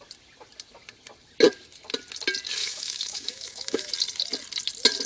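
Whole spices and halved dried red chillies sizzling and crackling in hot mustard oil in an aluminium pot, with stirring. A single sharp knock comes about a second in, and the sizzle grows much louder from about two seconds in.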